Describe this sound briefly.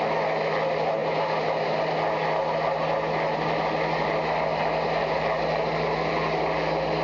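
Steady engine and rotor drone of a hovering Sikorsky SH-3 Sea King twin-turboshaft helicopter, even in level, with a constant low hum under it.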